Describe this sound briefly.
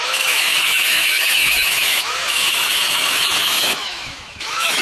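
Angle grinder cutting through the steel shelf of a workbench in several passes with short pauses.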